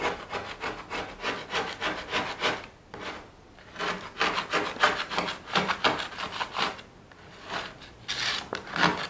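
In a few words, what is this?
hand tool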